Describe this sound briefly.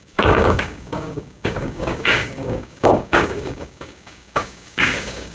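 Billiard balls knocking during 10-ball play on a pool table: a few sharp clacks.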